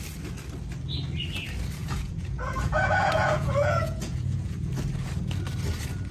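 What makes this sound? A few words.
rooster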